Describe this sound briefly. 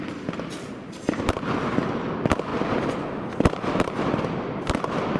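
Consumer firework batteries firing a finale barrage: aerial shells bursting in rapid, nearly continuous bangs and crackles.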